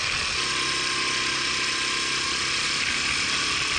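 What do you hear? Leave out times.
Honda Super Cub 50's small single-cylinder four-stroke engine running on the move, mixed with wind and road noise at the handlebar-mounted camera.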